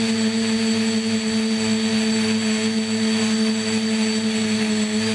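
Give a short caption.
Electric motors and propellers of a radio-controlled quadcopter, heard from on board, humming steadily with a high whine over the top.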